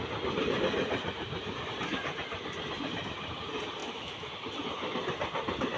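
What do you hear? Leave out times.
Indian Railways passenger train's coaches passing at speed, wheels clicking rapidly over rail joints over a steady rumble.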